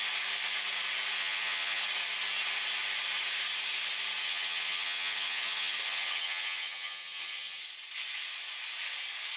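Electric arc into a cup of salt water, hissing loudly and steadily with a faint hum, as it throws up a flame. The hiss weakens and falters after about six seconds as the flame is turned down, and a sharp snap comes near the end.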